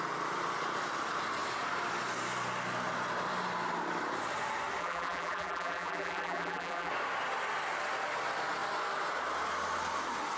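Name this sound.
jet engine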